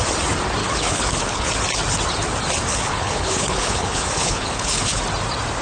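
Outdoor ambience: a steady hiss with small birds chirping in short, irregular high notes scattered through it.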